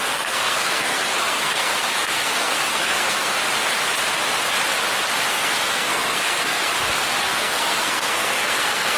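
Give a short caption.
Steady rain falling on jungle foliage, an even hiss of drops. A few sharper single drip taps stand out now and then.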